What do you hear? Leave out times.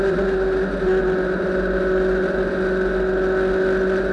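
Sport motorcycle engine running steadily at highway cruising speed, one held engine note under a constant wind rumble on the microphone.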